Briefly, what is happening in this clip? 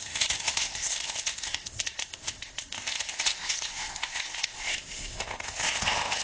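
Long acrylic nails flicking and scratching across the edges of a stack of small paper cards in a plastic holder: rapid clicks throughout.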